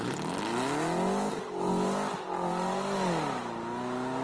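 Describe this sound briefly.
A 2011 Camaro SS's L99 6.2-litre V8 with long-tube headers accelerating hard, loud, in three pulls with quieter running between them.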